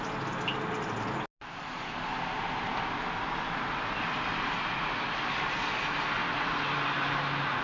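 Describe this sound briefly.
Chicken rendang sizzling and bubbling in a hot wok.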